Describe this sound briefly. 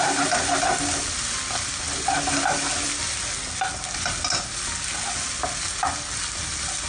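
Onions and ginger-garlic paste frying with a steady sizzle in a non-stick pan, stirred and scraped with a wooden spatula. A few sharp knocks of the spatula against the pan stand out.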